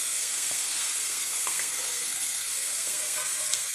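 Steady hiss of a stovetop pressure cooker letting off steam, with a few faint scrapes of a wooden spoon stirring tomato sauce in a clay casserole.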